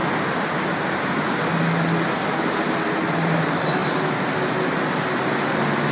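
Steady traffic noise: a continuous wash of road vehicles passing.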